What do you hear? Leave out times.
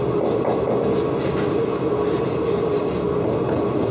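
Dry-erase marker writing on a whiteboard: short scratchy strokes scattered throughout, over a steady low room hum.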